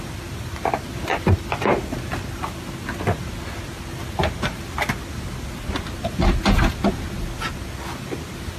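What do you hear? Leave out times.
A caracal pawing at a closed door: scattered knocks and taps.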